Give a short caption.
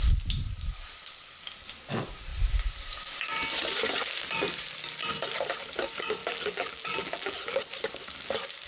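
Sliced garlic and red chili frying gently in olive oil in an enamel mussel pan: a steady sizzle with many clicks and scrapes from a metal utensil stirring against the pan.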